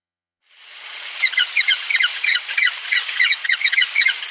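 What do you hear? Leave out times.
Penguins calling.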